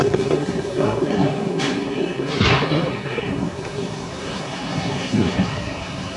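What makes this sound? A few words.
hum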